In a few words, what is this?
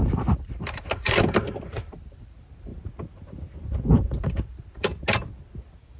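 car warning chime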